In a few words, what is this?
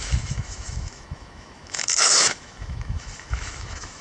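Velcro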